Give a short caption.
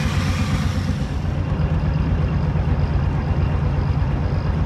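A steady low mechanical drone runs underneath throughout.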